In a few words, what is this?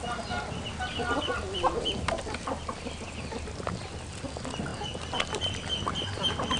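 chicken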